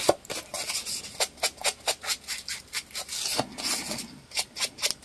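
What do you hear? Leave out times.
An ink applicator tool rubbed and dabbed along the edges of a paper cut-out to ink them, heard as a faint, irregular run of short scratchy strokes on paper.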